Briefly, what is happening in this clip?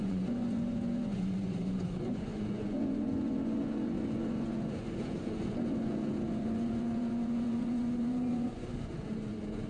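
Renault Clio 197's 2.0-litre four-cylinder engine heard from inside the cabin, pulling hard under load. Its note holds or climbs slowly and drops suddenly several times with brief dips in level, as the driver changes gear or lifts off.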